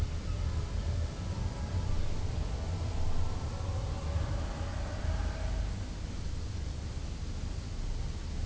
inner yard window, Piazza Cornelia Romana, Trieste, Italy - sunday night